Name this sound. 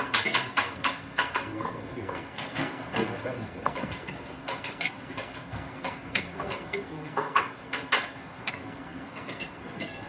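pots and pans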